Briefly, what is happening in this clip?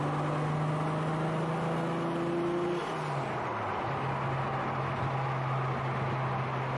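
Toyota MkIV Supra's single-turbo 2JZ-GTE straight-six cruising at highway speed through its 4-inch exhaust, heard inside the cabin as a steady low drone over road noise.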